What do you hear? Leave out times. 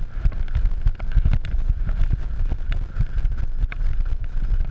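Downhill mountain bike ridden fast over a rough dirt and rock trail, with a constant low rumble of wind on the microphone and frequent sharp rattles and knocks as the bike hits bumps.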